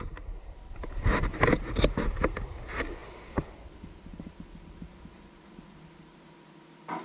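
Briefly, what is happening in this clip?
Handling noise on the camera as it is gripped and repositioned.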